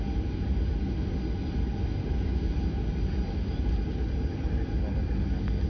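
Cabin noise inside a Boeing 737-800 as it taxis, with its CFM56 engines at low thrust: a steady low rumble and a faint steady whine on top.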